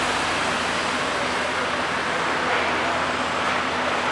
L'Aquila, cantoni - 2017-05-29 07-4 Cantoni